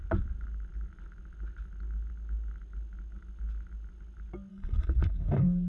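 Low steady rumble of wind on an action camera's microphone, with a sharp click about half a second in. Near the end come several loud knocks and scrapes as the camera is handled and picked up.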